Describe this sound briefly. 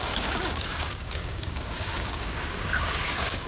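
Rustling of nylon fabric and backpack straps, with scattered light clicks and ticks, as a backpack is taken off and gear is handled.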